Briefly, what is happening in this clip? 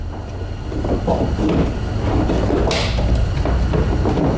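Irregular knocking, scraping and clicking of the door lock actuator assembly being worked out through the car door's inner shell.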